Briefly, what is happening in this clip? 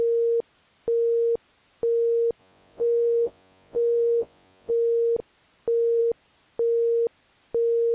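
Isochronic brainwave-entrainment tone.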